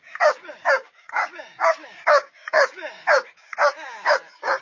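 German Shepherd dog barking over and over in play, about two barks a second, each bark falling in pitch.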